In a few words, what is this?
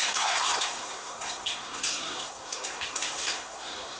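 water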